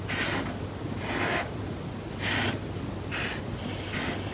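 Black markers drawing on paper in short, faint strokes, about one a second.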